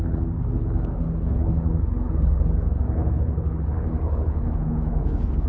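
Steady low engine drone, a hum with several wavering tones, from motor traffic or an engine nearby.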